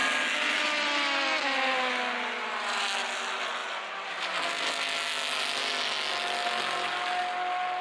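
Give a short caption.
A string of race cars passing one after another at full throttle, about six loud passes. Each engine climbs in pitch and drops back at every upshift as the cars accelerate through the gears.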